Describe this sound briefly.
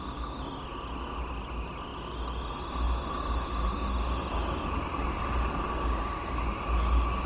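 Yamaha Fazer 250 motorcycle running on the road, with a higher whine that slowly rises and falls as the engine speed changes. Wind rumbles on the microphone underneath it.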